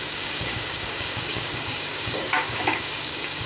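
Whole amla (Indian gooseberries) frying in sesame oil in a pan: a steady sizzle with fine crackling. About two and a half seconds in come two sharp taps close together.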